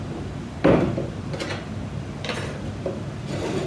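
Kitchen bowls being handled on a countertop: one sharp knock about a second in, then a few fainter taps and clinks.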